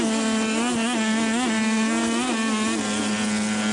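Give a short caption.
Small petrol engine of lawn-care equipment running continuously, a steady hum with higher tones that waver in pitch.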